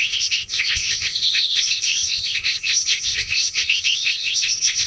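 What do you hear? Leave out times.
Dense, unbroken chirping and twittering of many small birds from an MP3 bird-call lure played to draw birds onto lime sticks.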